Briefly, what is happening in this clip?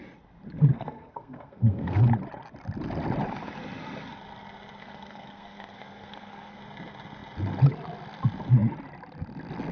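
Underwater breathing through a scuba regulator.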